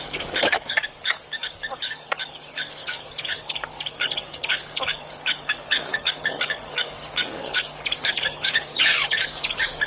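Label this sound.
lapwing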